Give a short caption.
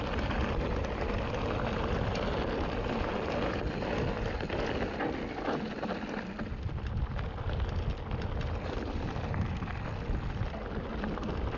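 Mountain bike tyres rolling over a loose gravel track, a continuous crunching, crackling rattle, with wind buffeting the microphone.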